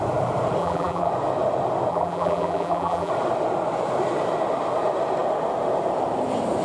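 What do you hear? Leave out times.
Two English Electric Class 50 diesel locomotives, each with a V16 engine, double-heading a passenger train, grow louder as they approach and pass.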